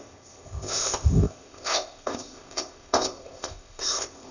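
Perforated steel ladle stirring dry-roasting semolina in a metal kadhai: irregular scrapes and light clinks of metal on metal, about two a second, with a dull knock about a second in.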